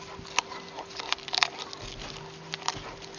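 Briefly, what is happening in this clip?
Alaskan malamute puppy gnawing a raw bone, its teeth cracking and crunching on it in irregular sharp snaps.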